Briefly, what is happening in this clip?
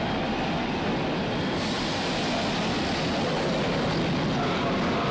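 Hamburg S-Bahn electric train pulling into an underground station. Its rumble and wheel noise echo off the platform and grow steadily louder as it approaches and its cars run past.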